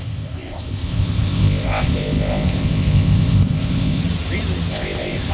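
Pickup truck engine running with a low, steady rumble that grows louder after about a second and a half.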